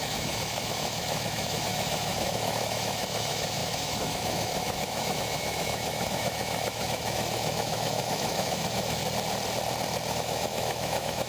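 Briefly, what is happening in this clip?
Bell UH-1 Iroquois helicopter running on the ground with its rotor turning: a steady turbine whine over a low rotor and engine drone.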